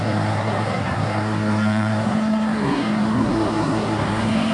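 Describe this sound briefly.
Hustler Super Z zero-turn mower running under load as it cuts tall grass: a loud, steady engine drone with the blade noise over it.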